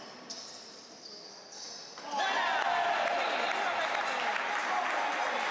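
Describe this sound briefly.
Basketball game in an echoing sports hall: a ball bouncing on the wooden court amid players' calls and voices.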